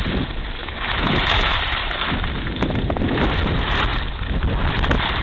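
Wind rushing and buffeting over the microphone while skiing downhill, heaviest in the low rumble, with skis scraping over packed snow.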